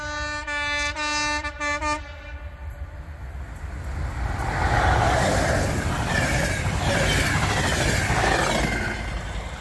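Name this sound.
train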